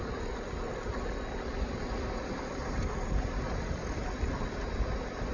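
Wind buffeting the phone's microphone while it moves quickly along a paved trail: a steady, gusty low rumble under an even hiss.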